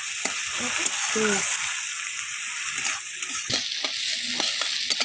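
Sliced onions sizzling steadily as they fry in hot oil in a steel kadai, browning for a curry. A few short knocks and scrapes of a metal spatula against the pan are heard.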